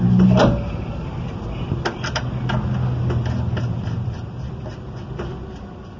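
A nut being spun on by hand onto the threaded stud of a tie rod end at the steering knuckle: one sharp metal click about half a second in, then scattered light ticks.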